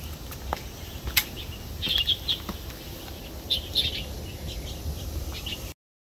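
Small birds chirping, two clusters of short high chirps, over a low background rumble with a few faint clicks; the sound cuts off abruptly about five and a half seconds in.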